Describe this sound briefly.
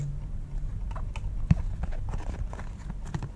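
Paper-and-cardboard packaging of an Apple power adapter being opened and handled by hand: box flaps, paper inserts and a paper tray crinkling, rustling and clicking in short irregular bursts. A low rumble comes and goes underneath, in two long stretches.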